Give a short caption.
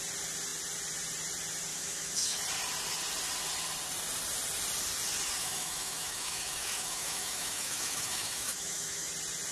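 Belt grinder running a 40-grit ceramic belt with a steady hiss.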